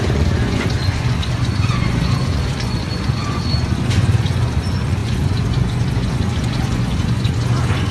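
Food deep-frying in a large wok of oil: a steady hiss of bubbling oil over a steady low rumble, with a light metal click of tongs about four seconds in.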